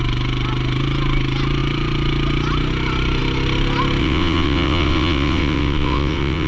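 Small engine of the towing vehicle running steadily as it pulls the tow chair along a dirt trail, rising briefly in pitch in the middle as it speeds up, then easing back. Short high chirps sound now and then above it.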